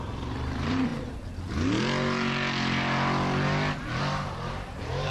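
Formula Offroad buggy's engine revving hard under load as it climbs a steep dirt bank. Its pitch climbs steeply a little over a second in and holds at high revs for about two seconds, then drops off, with shorter throttle blips near the end.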